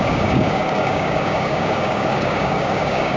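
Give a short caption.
Steady drone of a demolition excavator's engine running at work.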